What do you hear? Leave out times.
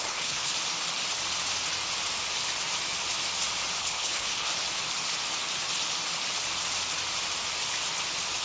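Steady rain falling, an even hiss with a few sharper drop taps scattered through it.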